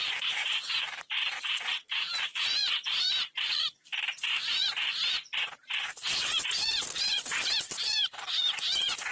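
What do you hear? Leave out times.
Red-whiskered bulbuls fighting: a loud, unbroken chatter of rapid, harsh, overlapping calls.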